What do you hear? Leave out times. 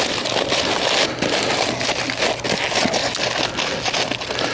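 Heavy-duty aluminum foil crinkling and crumpling in faint, scattered crackles as it is wrapped around a wooden stake and squeezed into a ball.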